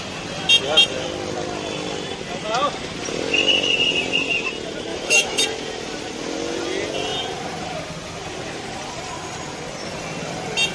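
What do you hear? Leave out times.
Busy street noise: several voices talking over one another.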